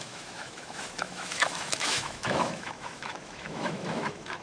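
Giant panda chewing bamboo: irregular crunching and snapping with rustling leaves.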